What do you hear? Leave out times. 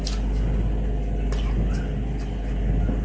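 Hand-eating sounds.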